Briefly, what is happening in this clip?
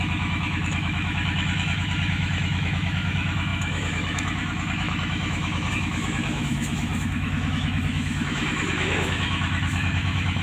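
A motor running steadily with a fast, even pulse.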